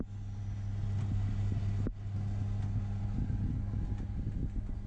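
Electric fan oven's convection fan running with a steady hum through the open door, with two short knocks as a baking tray is slid onto the rack.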